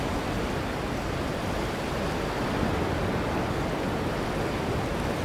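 Steady rushing of sea water: an even, unbroken hiss with no separate wave breaks.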